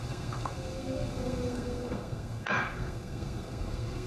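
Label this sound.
liquid pouring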